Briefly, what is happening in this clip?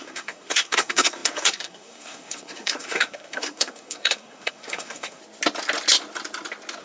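Metal pipes and pipe-clamp fittings being worked through the holes of a wooden vise jaw and workbench: many irregular clinks, knocks and rattles.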